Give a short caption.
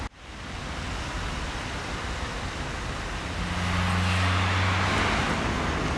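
City road traffic: a steady rumble of engines and tyres.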